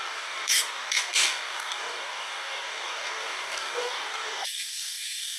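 Can of Lemon-Dou lemon sour cracked open, three sharp hisses about half a second in, then the fizzy drink poured into a glass.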